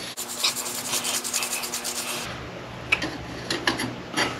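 Light scraping rasp as a friction clutch plate is slid down the splines of a 48RE forward clutch hub, followed by a few soft clicks of metal parts being set down.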